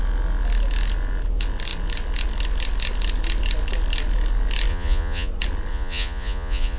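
Mummy Tattoo Short rotary tattoo pen, a swash-plate machine, running at just 4 volts with an 18 round liner cartridge, its needle stippling into practice skin: a steady motor hum with a quick, uneven series of ticks from about a second in.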